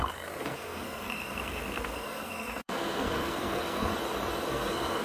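Moulinex Easymax electric hand mixer switching on, its motor whine rising as it spins up, then running steadily as the beaters whip eggs and sugar. The sound breaks off for an instant about halfway and resumes at the same pitch.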